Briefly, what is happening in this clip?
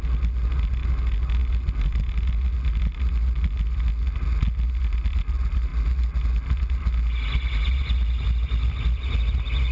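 Wind buffeting the microphone of a bike-mounted camera on a fast road-bike descent, a steady low rumble.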